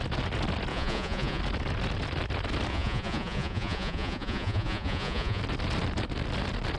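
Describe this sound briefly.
Wind buffeting the microphone: a steady, loud rush of noise with heavy low rumble and no let-up.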